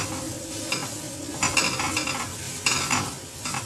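Wooden spatula stirring and scraping green curry paste around a ceramic-lined frying pan, in strokes roughly once a second, over a faint sizzle of the paste frying in oil.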